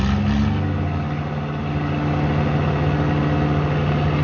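Diesel tractor engine, exhausting through a tall vertical stack, revving up at the start and then held at steady high revs.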